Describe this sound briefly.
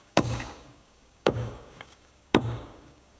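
A series of heavy blows on wood from a hand tool, such as an axe or mallet in log building.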